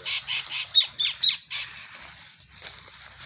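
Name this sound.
paper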